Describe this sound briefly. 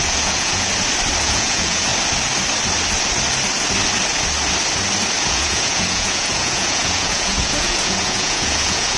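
Waterfall.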